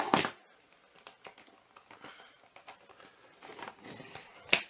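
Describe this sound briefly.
Handling noise from taking apart a cordless vacuum's power nozzle.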